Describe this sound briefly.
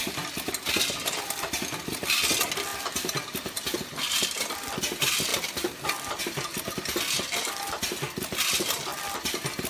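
Automatic mothball counting and bagging machine running.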